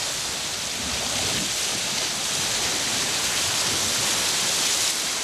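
Ocean surf washing onto the beach: a steady rushing noise that swells a little in the middle and eases off toward the end.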